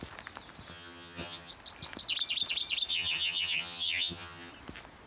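A songbird sings one phrase of about three seconds starting about one and a half seconds in: a quick run of descending notes that ends in a short flourish. Light footsteps crunch on a gravel path underneath.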